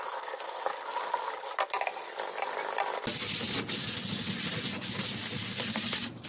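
Sandpaper rubbed by hand over wood, a steady abrasive scratching of back-and-forth strokes. It turns louder and coarser about halfway through, with a few light knocks around one and a half seconds in, and stops just before the end.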